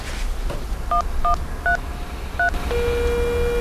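Mobile phone keypad beeping as a number is dialled: four short two-tone key presses, then a steady tone about a second long near the end.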